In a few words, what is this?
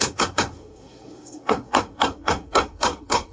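hammer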